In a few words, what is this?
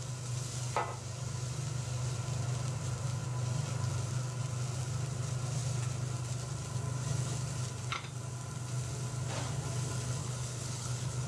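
griddle sizzle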